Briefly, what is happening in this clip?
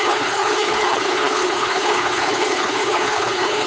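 8mm film projector running: a steady mechanical whir and hum from its motor and film transport.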